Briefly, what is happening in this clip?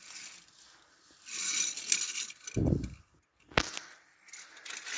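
Irregular clinks and scuffs of via ferrata climbing gear.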